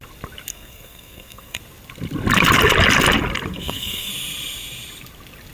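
Scuba diver breathing through a regulator underwater. A loud burst of exhaled bubbles starts about two seconds in and lasts about a second. It is followed by the softer hiss of an inhalation through the regulator.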